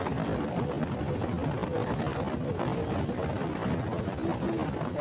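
Motorcycle riding along at road speed: a steady rush of engine and wind noise over the microphone.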